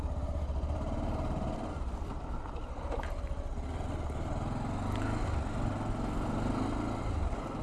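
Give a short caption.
Motorcycle engine running under way at low speed on a gravel track, its note rising and falling with the throttle, with steady wind rumble on the microphone.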